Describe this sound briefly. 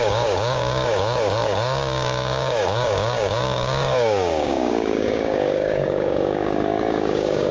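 Petrol chainsaw cutting through firewood logs, its engine pitch wavering up and down under load.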